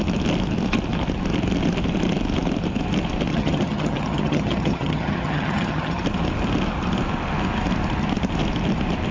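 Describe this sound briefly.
Steady wind and road noise from a road bike being ridden, picked up by a bike-mounted action camera's microphone.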